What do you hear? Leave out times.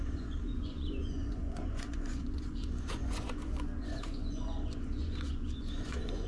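Small clicks and light metallic ticks of a battery cable and terminal bolt being handled and fitted to the negative post of a generator's starter battery.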